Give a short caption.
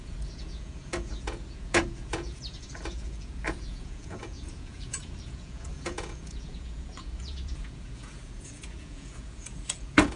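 Oil being brushed into the cups of a metal bandros pancake mold: irregular light clicks and taps of the brush against the pan over a low steady hum.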